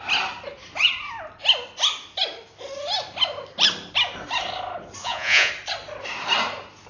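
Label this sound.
dog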